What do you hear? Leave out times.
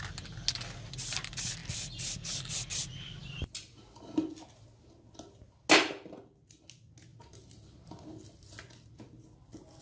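Masking tape and wrapping being peeled and torn off a painted steel lantern: crinkling, tearing and sharp snaps of tape.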